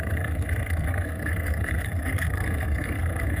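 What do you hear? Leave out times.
Steady low rumble of wind and road noise on a bicycle-mounted GoPro as the bike rides along a paved road.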